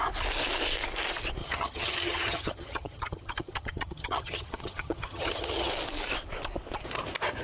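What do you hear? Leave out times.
Close-miked eating: chewing, lip smacking and wet clicks as roasted meat is bitten and torn, with several stretches of slurping and sucking.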